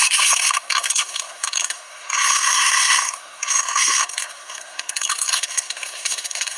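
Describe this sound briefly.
Hand sanding of a small laminated ebony-and-walnut bench dog.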